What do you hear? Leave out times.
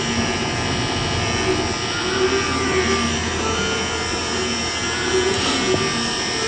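Electric hair trimmer buzzing steadily while cutting a tapeline at the back and side of a skin taper.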